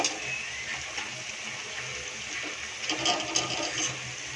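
Roti samosas deep-frying in hot oil in a kadhai: a faint, steady sizzle, with a few light clicks.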